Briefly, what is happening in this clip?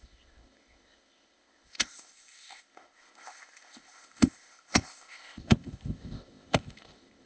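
A Kent pattern bushcraft axe striking into a green spruce trunk: about eight sharp chopping blows at uneven intervals, with rustling of brush between them.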